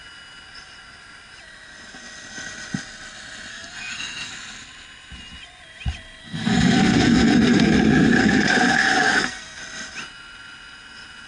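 Radio-controlled scale Liebherr L576 wheel loader running with a thin electric whine that steps up in pitch a couple of times. A little past the middle comes about three seconds of loud crunching and scraping as the loader works through the gravel and soil.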